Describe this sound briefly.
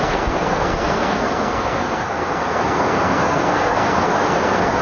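Steady rush of wind and road noise from a motorcycle ride, with the small bike's engine humming evenly underneath. A few faint ticks are scattered through it.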